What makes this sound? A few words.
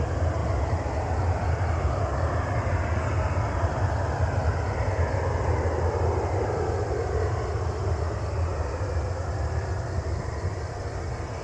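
jet engine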